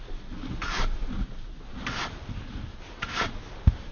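A brush rubbing over a horse's coat in three long strokes about a second apart, with the horse munching its feed underneath. A single sharp knock comes near the end.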